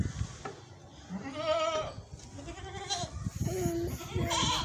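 Makhi Cheeni goats bleating, about five separate quavering calls spread over a few seconds.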